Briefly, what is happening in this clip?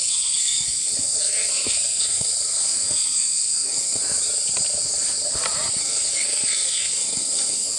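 Steady, high-pitched insect chorus in dry forest.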